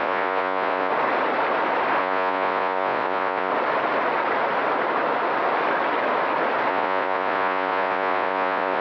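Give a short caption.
Mountain stream running over rocks: a steady, even rush of water.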